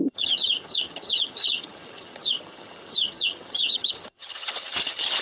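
Chicks peeping: about a dozen short, high peeps, each falling in pitch, some in quick pairs and threes. They follow a brief low underwater whale sound, and near the end they give way to crackling rustle of wood-shaving bedding.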